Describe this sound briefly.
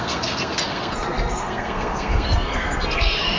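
Small songbirds chirping and twittering in short high calls scattered throughout, over a steady hiss of outdoor background noise.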